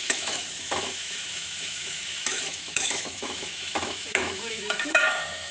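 Ivy gourd and potato sticks sizzling in hot oil in a metal kadai while a metal spatula stirs them, scraping and knocking against the pan. Near the end, a short metallic ringing scrape.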